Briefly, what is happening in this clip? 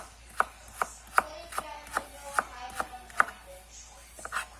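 Kitchen knife slicing chayote into thin strips.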